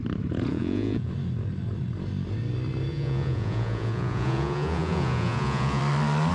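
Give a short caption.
Small pit bike engines, an SSR 140 big wheel and an SSR 150, racing on the track, revving up and down again and again as they accelerate, shift and back off for corners.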